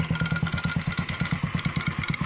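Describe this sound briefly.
Air-cooled French Bernard 127 engine of a homemade motorcycle running steadily at idle, with an even, rapid beat.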